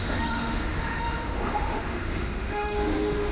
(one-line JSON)
{"title": "People's Square Park, Shanghai - on the road", "date": "2013-11-23 16:34:00", "description": "Walking on the road, There are people on the street singing, Walking across the two regional parks, Binaural recording, Zoom H6+ Soundman OKM II", "latitude": "31.24", "longitude": "121.47", "altitude": "6", "timezone": "Asia/Shanghai"}